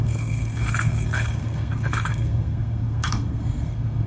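Small plastic toy car clicking and rattling as a toddler pushes it along the floor: a handful of short, light clicks.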